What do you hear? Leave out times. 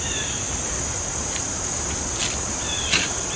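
Steady, high-pitched insect chorus, like crickets trilling in grass.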